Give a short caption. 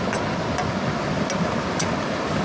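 Steady rush of a mountain stream.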